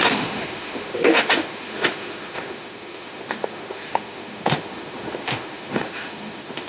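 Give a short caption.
Model railway train of tank wagons rolling past on the track.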